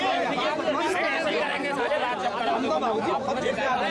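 Agitated crowd of men, many voices talking and arguing over one another at once.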